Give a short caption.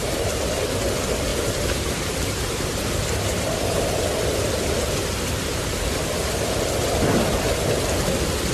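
Steady rain with thunder rumbling.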